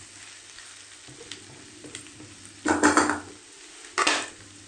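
A spatula stirring mashed potatoes into hot spices in a frying pan, over a faint sizzle. There are two louder scrapes, about three and four seconds in.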